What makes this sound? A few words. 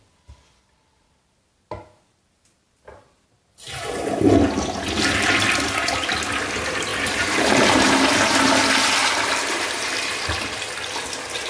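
toilet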